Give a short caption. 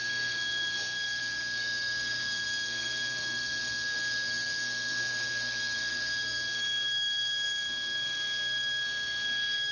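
Steady high whine of running woodshop machinery, a single tone with overtones.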